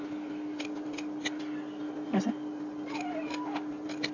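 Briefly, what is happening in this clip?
Scissors snipping through a folded stiff sheet: a run of short, sharp, uneven snips over a steady low hum.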